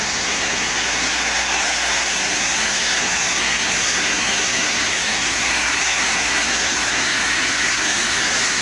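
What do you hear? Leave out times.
Ford 7740 diesel tractor engine running steadily together with a front-loader-mounted Elho Rotor Cutter 1500 bale shredder, its rotor spinning for shredding silage bales. A loud, unbroken mechanical din with an engine hum underneath.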